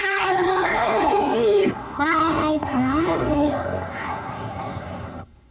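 A young child's high-pitched voice, in drawn-out sliding phrases with no clear words. It stops shortly before the end.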